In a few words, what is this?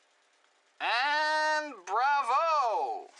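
human voice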